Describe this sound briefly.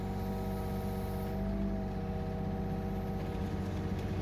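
Yanmar B37 mini excavator's diesel engine running steadily under hydraulic load.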